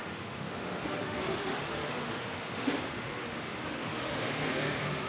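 Steady road traffic noise, with one short knock about three seconds in as a kitchen knife slicing kamaboko fish cake comes down on the wooden chopping board.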